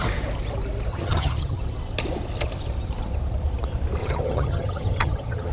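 Water lapping and swishing around a small boat on a river, over a low steady rumble, with a few sharp ticks scattered through.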